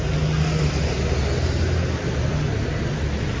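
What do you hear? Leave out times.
Street traffic: vehicle engines rumbling steadily, with tyre noise from the road.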